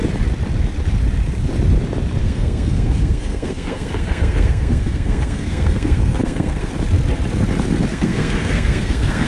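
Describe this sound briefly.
Wind noise on the microphone of a mountain bike riding downhill over packed snow, with the tyres hissing and crunching on the snow; short brighter scrapes come and go over a steady low rush.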